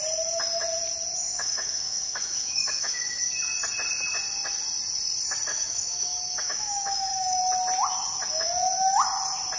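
Mentawai gibbon calling: long whistled notes, each sliding slowly up and then sweeping sharply upward at its end, repeated with a pause in the middle. Behind them is a steady high drone of forest insects with a pulsing buzz above it.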